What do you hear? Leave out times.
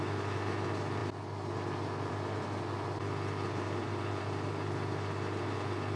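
Boxford lathe running steadily with a constant motor and drive hum, its spindle turning the ER32 collet holder and test bar for a dial-indicator runout check.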